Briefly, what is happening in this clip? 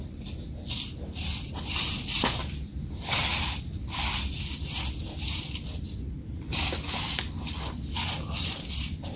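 Hands scraping and spreading loose soil to level it: a run of short rustling scrapes.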